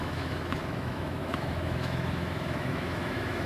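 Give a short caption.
Outdoor tennis-court ambience: a steady low rumble.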